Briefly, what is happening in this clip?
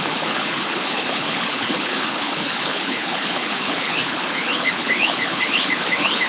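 Steady high-pitched insect trill, a rapid even pulsing, over a constant outdoor hiss.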